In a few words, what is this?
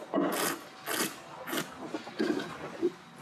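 wine slurping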